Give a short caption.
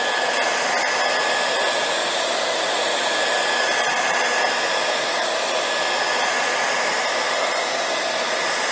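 Handheld hair dryer blowing steadily over a freshly painted panel, a constant rush of air with a thin steady whine, drying the paint onto the surface.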